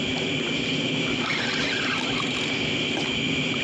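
Steady high chirring of evening insects, with faint scattered clicks and water sounds as a hooked channel catfish is reeled in on a spinning reel.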